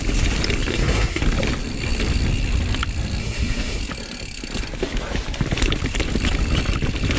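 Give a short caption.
Rocky Mountain Slayer mountain bike running down a dirt singletrack: tyres rolling over dirt and roots, with the bike rattling and clattering over bumps, under a steady rush of wind on the microphone.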